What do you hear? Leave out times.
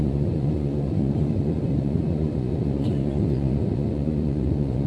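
Steady roar of a jet airliner's engines and rushing air, heard inside the passenger cabin during the climb after takeoff.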